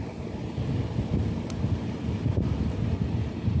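Wind buffeting an outdoor microphone, a steady low rumble with a couple of soft knocks.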